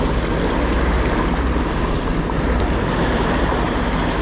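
Steady sea ambience: water washing and lapping around the paddle board, with wind on the microphone and a few faint clicks.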